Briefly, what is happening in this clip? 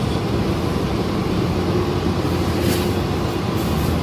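New York City transit bus in motion, heard from inside the cabin: steady engine and road rumble.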